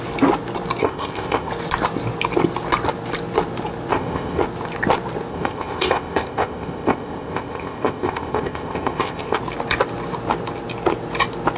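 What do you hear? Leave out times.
Close-up chewing of a whole live octopus: a run of wet clicks and smacks from the mouth.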